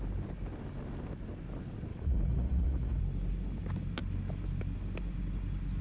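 BMW GS motorcycle under way: a steady low rumble of engine and wind that swells twice, about two seconds in and again about five and a half seconds in, with a few short sharp ticks in between.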